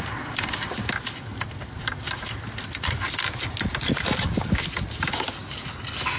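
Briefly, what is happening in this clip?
Plastic wiring connectors on a Silverado's HMI module being worked loose and unplugged by hand.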